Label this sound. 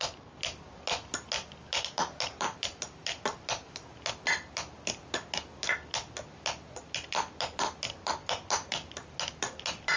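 drumsticks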